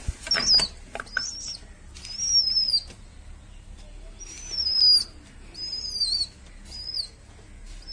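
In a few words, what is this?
pigeon chick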